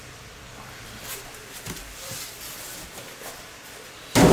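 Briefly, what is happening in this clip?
Cardboard trading-card boxes being handled: scattered knocks as shrink-wrapped hobby boxes are taken out of a cardboard case.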